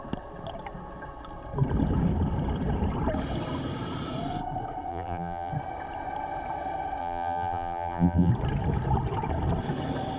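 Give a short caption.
Scuba diver breathing underwater through an Atomic regulator.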